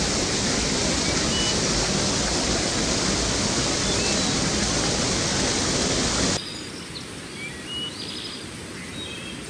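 Small woodland stream rushing over rocks in a cascade, a loud, steady rush of water. About six and a half seconds in it cuts off suddenly to quieter forest ambience with small birds chirping.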